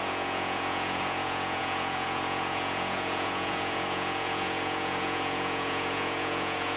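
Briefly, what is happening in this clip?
A 72-inch 'Gorilla' wind machine fan running steadily: a loud motor hum over an even rush of air, with a slow regular throb in the hum.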